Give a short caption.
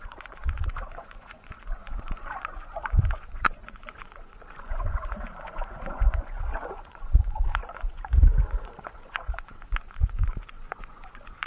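Underwater sound picked up by a camera carried by a swimming snorkeller: irregular low rumbles and thumps of water moving around the camera, over a steady hiss, with scattered sharp clicks.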